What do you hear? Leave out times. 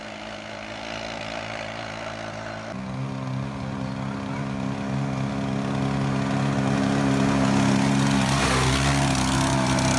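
Small go-kart engine running as the kart drives along the street. It revs up and pulls away early on, runs steadily.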